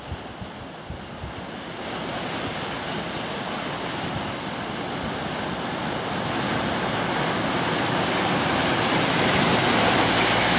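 A Mercedes car ploughing through deep floodwater on a road, its tyres throwing up spray: a rush of splashing water that grows louder as the car comes closer and is loudest near the end, then cuts off suddenly. A few brief low wind thumps on the microphone at the start.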